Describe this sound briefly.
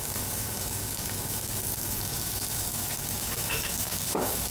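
Scallops and a thick onion slice sizzling on a steel teppanyaki griddle.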